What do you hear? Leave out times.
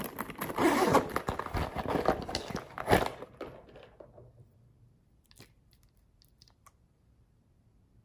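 Hands pressing, squishing and mixing sticky glossy slime in a tray.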